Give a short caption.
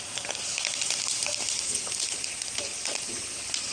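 Sun-dried, buttermilk-cured gourd slices (baluka) deep-frying in hot oil.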